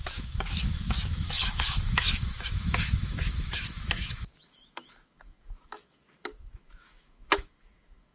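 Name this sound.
spoon scraping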